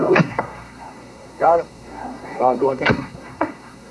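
Indistinct men's voices on a weapons range, cut by sharp, very short reports of weapons firing: a loud one about half a second in, the loudest about three seconds in, and smaller ones just after each.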